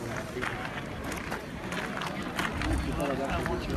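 Indistinct voices of people talking in the open, with a few short sharp clicks scattered through.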